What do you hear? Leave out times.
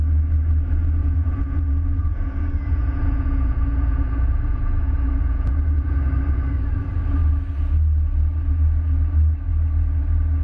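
Pilot boat's engine running steadily under way: a loud, even low drone with a steady hum above it.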